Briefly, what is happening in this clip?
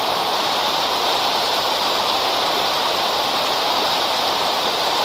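A fast river rushing over rapids: a steady rush of water.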